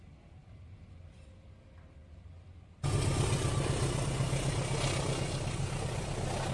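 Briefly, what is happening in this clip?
Passenger train coaches rolling along the track with a low rumble.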